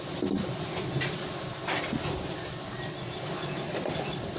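A few light knocks and bumps as peeled cassava pieces are shifted about in an aluminium pot, the loudest about half a second in, over a faint steady hiss.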